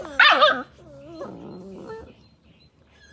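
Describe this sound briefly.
Australian Cattle Dog (blue heeler) puppies vocalizing in play.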